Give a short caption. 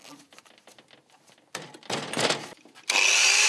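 Angle grinder with a cut-off disc cutting through square steel tube clamped in a vise.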